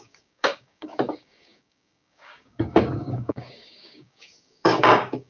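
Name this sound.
tools on workbench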